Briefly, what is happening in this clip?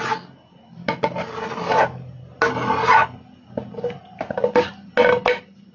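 Metal spoon scraping thick maja blanca (corn pudding) out of a metal pot into a glass baking dish.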